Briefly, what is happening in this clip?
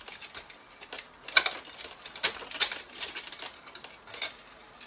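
Irregular sharp clicks and taps of small metal parts being handled while a Sony PMW-EX1 camcorder is dismantled: screws, a screwdriver and a metal bracket knocking against the chassis.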